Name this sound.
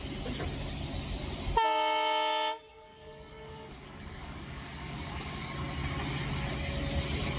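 diesel locomotive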